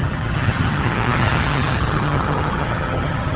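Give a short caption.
Road traffic heard from a moving vehicle: a steady low rumble of road and wind noise, with other vehicles passing and swelling louder several times.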